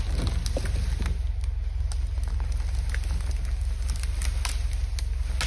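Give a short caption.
Douglas fir log dragged through brush and pine-needle litter by a winch cable, twigs and branches crackling and snapping irregularly.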